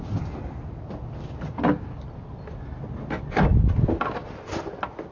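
Work sounds from dismantling a scooter's front: scattered clicks and knocks of screws, a screwdriver and body panels being handled, with a heavier cluster of knocks and a low thud about three and a half seconds in.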